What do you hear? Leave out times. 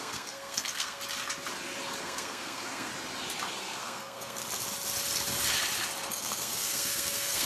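Handheld vacuum running with a steady motor whine as it is worked into a shag rug, sucking up dumped lint and crunchy crumbs, with repeated bursts of crackling and rattling as debris is pulled in.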